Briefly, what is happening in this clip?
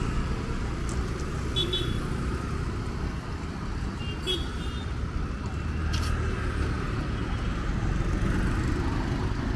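Street traffic.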